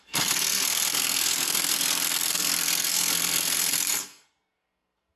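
Cordless impact wrench running for about four seconds, tightening a nut on a disc-brake spindle assembly, then stopping abruptly.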